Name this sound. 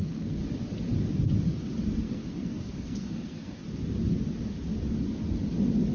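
thunderstorm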